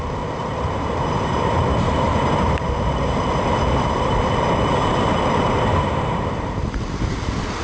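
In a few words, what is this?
tram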